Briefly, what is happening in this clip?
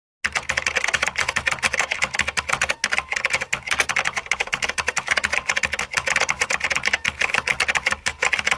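Fast typing on a laptop keyboard.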